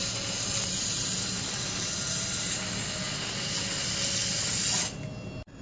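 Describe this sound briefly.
A 1000 W handheld fiber laser welder runs a seam on SS304 stainless steel sheet with a steady hiss.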